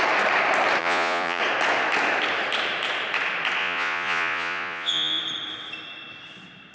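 Table tennis ball clicking as it is bounced between points, with two hard hits about four and a half and five and a half seconds in that ring out as high pings. Over it a loud, even noise from the hall fades away over several seconds.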